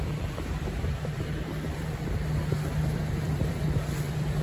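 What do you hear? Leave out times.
Boat motor running at a steady low drone, with wind noise on the microphone.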